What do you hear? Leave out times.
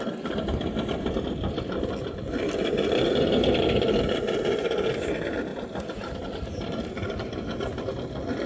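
Electric motors and geared drivetrains of 1/10 scale RC rock crawlers whining steadily as they crawl over rocks.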